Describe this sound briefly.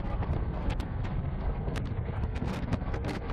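Train running along the line, heard from inside the carriage: a steady rumble of wheels on rail with rapid clicking and clatter throughout.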